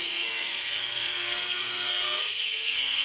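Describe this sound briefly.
A machine running continuously: a steady hiss with a wavering whine whose pitch dips and recovers now and then.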